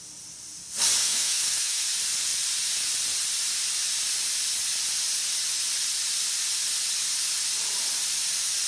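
Aluminium stovetop pressure cooker letting off its whistle: steam rushes out through the weight valve in a loud, steady hiss. It starts softer and jumps to full force about half a second in. The whistle is the sign that the cooker has reached pressure, one of the two whistles counted to cook the potatoes through.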